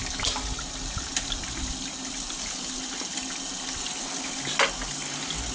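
Mains power being switched into a home-built EV charging circuit: a sharp click about half a second in and another near the end as the plug goes in and the charging relays and contactors switch through. Under them runs a faint steady hum and a thin high whine.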